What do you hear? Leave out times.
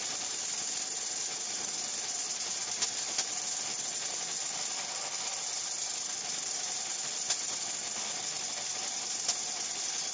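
A router and table saw running together while a wooden bowl blank spins in a turning jig and is cut on its outside, a steady, loud machine noise with scattered sharp ticks of the cut. The blank is not perfectly centred, so the rig vibrates heavily.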